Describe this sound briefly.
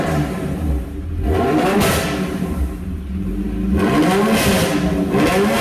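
TVR Sagaris engine running through its exhaust, heard at the tailpipe.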